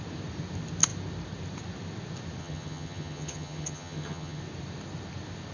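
Small plastic clicks from fingers handling the broken clip end of a Vorago HPB-401 headphone's plastic headband: one sharp click about half a second in, then a few faint ticks a little past the middle, over a faint low hum.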